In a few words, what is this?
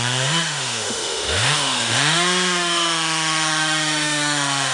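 chainsaw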